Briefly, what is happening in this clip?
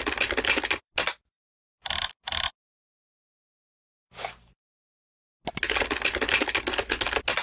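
Computer keyboard typing in bursts of rapid keystrokes with short pauses between them.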